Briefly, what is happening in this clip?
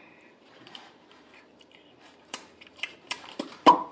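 Small handling noises of packets and utensils at a table.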